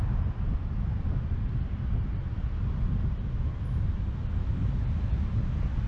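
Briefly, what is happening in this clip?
Steady low rumble of wind buffeting the microphone over the tyre and road noise of a car driving along a city street.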